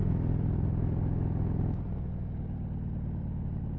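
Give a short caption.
Harley-Davidson Road Glide Ultra's Twin Cam 103 V-twin running on the road.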